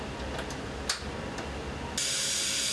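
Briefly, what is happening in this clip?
Kitchen work sounds: scattered clinks and knocks of utensils and dishes over a steady background hum.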